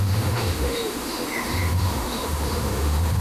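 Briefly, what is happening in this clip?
A pigeon cooing in a run of low repeated calls.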